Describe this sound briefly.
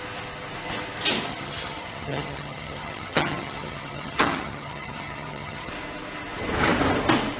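Automatic concrete brick-making machine working.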